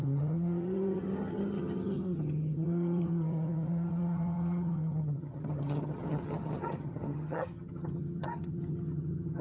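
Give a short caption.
1990 Honda Civic's 16-valve throttle-body fuel-injected four-cylinder engine heard from inside the cabin, pulling away and revving up through the gears. Its pitch climbs, drops at a shift, and climbs again several times.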